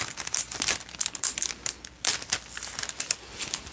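Gift wrapping paper being crinkled and torn open by hand, with irregular crackling and a few sharper snaps as it rips.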